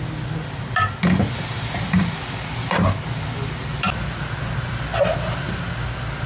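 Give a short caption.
A metal spoon scrapes and knocks irregularly against a metal pan as softened shredded cabbage and carrots are stir-fried over a high gas flame. A steady low sizzle from the frying vegetables runs underneath.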